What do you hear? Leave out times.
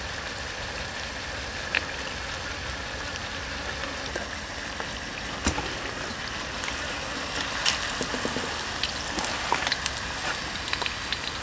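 Oil sizzling and crackling as pieces of water snake deep-fry in a wok, with a few sharp knocks.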